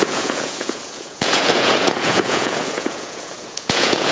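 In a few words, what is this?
firework cake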